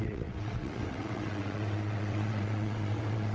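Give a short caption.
A loud, steady low hum from running machinery, with a few evenly spaced higher overtones.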